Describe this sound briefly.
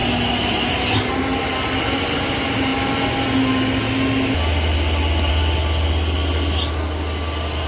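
Diesel truck engines droning under load as heavily loaded trucks climb a steep hill, over a steady hiss of heavy rain.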